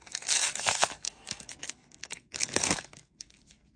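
Foil baseball-card pack wrapper being torn open and crinkled in the hands, in two crackling bursts: about half a second in, and again around two and a half seconds in.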